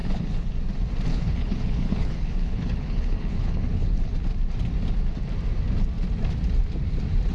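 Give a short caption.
A vehicle driving slowly over a rough gravel and mud road: a steady low rumble of engine and tyres with wind noise on the microphone, and a few faint knocks and rattles over the bumps.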